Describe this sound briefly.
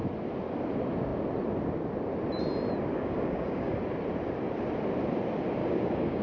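Steady rush of surf and wind on the beach.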